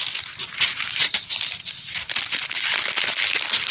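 Frozen burrito's plastic wrapper crinkling as it is handled and torn open, sparser around the middle and busier in the second half.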